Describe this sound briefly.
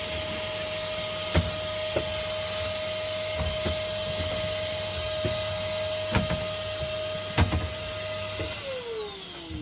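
Household vacuum cleaner running steadily at full power, a constant whine over rushing air, with a few light knocks.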